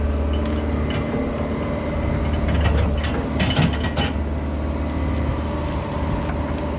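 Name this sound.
excavator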